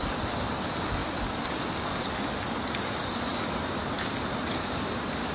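Steady outdoor background noise, an even hiss with no distinct events, with a brief low rumble in the first moment.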